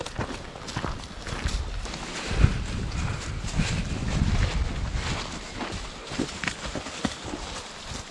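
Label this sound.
footsteps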